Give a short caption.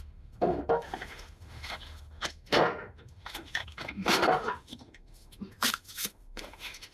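Dry wooden sticks being snapped and broken by hand: irregular sharp cracks, with a couple of longer splintering, crackling stretches.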